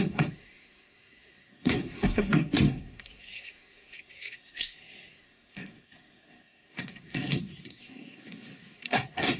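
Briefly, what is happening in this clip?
Car key being worked in a Seat's driver's door lock cylinder: scraping and clicks of the key blade going in and turning, with the key fob and ring jangling.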